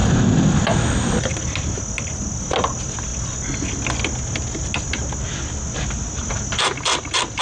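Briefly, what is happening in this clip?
Steady high-pitched trill of insects, with scattered sharp clicks of hands and tools working on parts under a car's hood.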